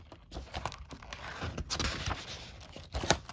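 Paper pages of a book being turned and handled: irregular rustling with a couple of sharper flicks.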